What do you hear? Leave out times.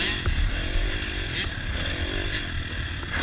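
Dirt bike engine revving up and down continuously while riding a motocross track, heard close from the onboard camera, with a few sharp knocks mixed in.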